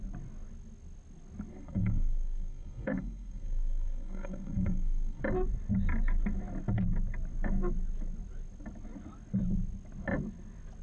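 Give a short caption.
Water slapping against the hull of a small drifting fishing boat, with irregular knocks and clunks on deck and a constant low rumble.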